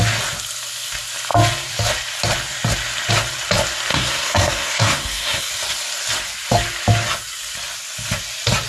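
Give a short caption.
Diced chicken frying with a steady sizzle in a nonstick pan while a wooden spatula stirs it, knocking and scraping against the pan in irregular clusters.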